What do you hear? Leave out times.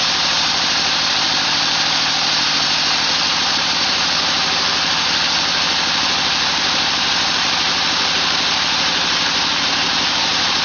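Band sawmill running steadily with its blade cutting through a large agathis (damar) log: a constant motor hum under a continuous hiss of sawing, with no change in pace.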